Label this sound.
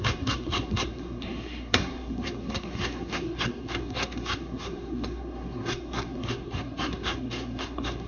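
knife scraping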